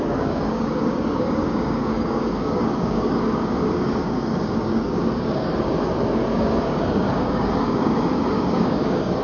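Small handheld gas torch burning with a steady hissing rush of flame, passed over wet acrylic pour paint to bring up the silicone cells.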